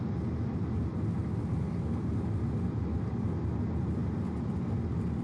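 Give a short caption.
Steady, low-pitched cabin noise of a jet airliner climbing after take-off: engine and airflow rumble heard through the window seat.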